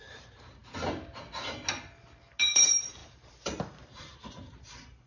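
Clicks, scrapes and rattles of metal as the brush guard's pins and clips are pulled and the guard is lifted off a John Deere X758 garden tractor, with one loud ringing metal clank about two and a half seconds in.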